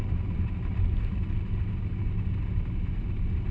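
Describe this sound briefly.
Car engine and exhaust running while the car drives along, with road and wind noise, heard from low on the car's side by the wheel.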